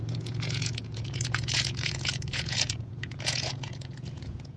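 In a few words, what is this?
plastic bag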